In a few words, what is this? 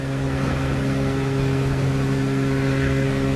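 machine hum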